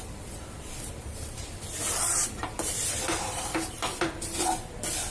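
Wooden spatula stirring and scraping crumbly mawa and powdered sugar around a kadhai. The scraping strokes start about one and a half seconds in, with a few sharp knocks of the spatula against the pan.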